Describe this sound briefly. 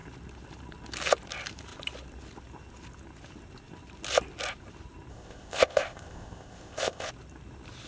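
Knife cutting fresh vegetables on a wooden cutting board.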